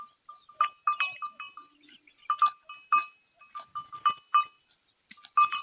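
Horse grazing close by: faint, irregular short crunches as it crops and chews grass, about a dozen of them, many carrying a light ringing click.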